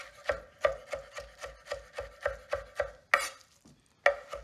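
Chef's knife chopping cooked spinach on a wooden cutting board, the blade knocking on the board about three to four times a second. The chopping stops briefly about three and a half seconds in, then starts again with a louder knock.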